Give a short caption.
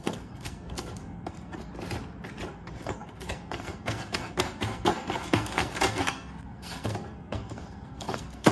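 Hard plastic toy track pieces clicking and clattering irregularly as they are handled.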